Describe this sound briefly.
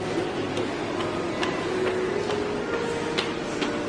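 Steady background hum of a large indoor space.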